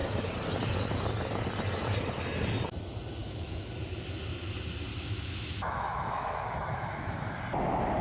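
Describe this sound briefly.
Sukhoi Su-25 ground attack jet's twin turbojet engines. First a high multi-toned turbine whine that slowly falls in pitch.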